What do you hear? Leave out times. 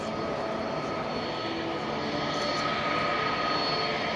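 Airbus A330 airliner's twin jet engines running at taxi power as it rolls along the taxiway: a steady rumble with a high, even whine over it.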